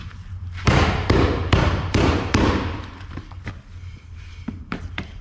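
A stiff new kip-leather baseball glove being pounded during break-in: about half a second in, five sharp, evenly spaced whacks come two to three a second, then lighter scattered knocks near the end.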